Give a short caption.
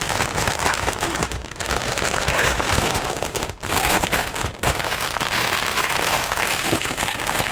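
Crinkling of a clear plastic bag packed with small plastic packets of diamond-painting drills as it is handled.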